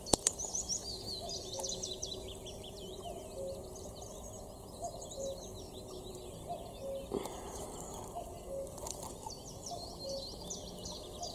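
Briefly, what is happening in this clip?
Outdoor chorus of many songbirds chirping and singing from the reeds and trees around a lake.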